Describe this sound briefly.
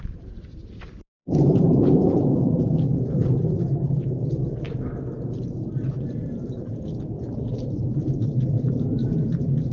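Wind rumbling on a body-worn camera's microphone.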